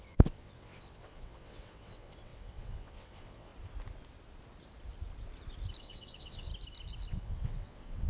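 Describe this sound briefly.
Wind buffeting the microphone in gusts.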